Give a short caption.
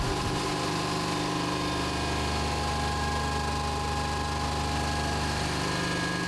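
HUSS Enterprise ride's wheel drive running as the wheel turns: a steady mechanical hum, heard from inside a gondola.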